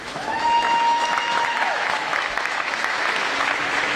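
Audience applauding: many hands clapping in a dense, steady patter. A brief steady whistle-like tone sounds over the first couple of seconds.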